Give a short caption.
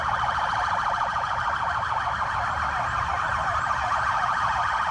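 Many police and official-vehicle sirens wailing and yelping at once as a convoy of vehicles with flashing lightbars passes, over the low rumble of their engines.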